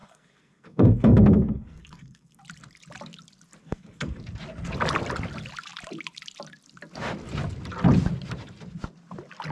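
Canoe being pushed off and climbed into: knocks and thumps against the hull, the loudest about a second in and again near eight seconds, with water dripping and splashing around it.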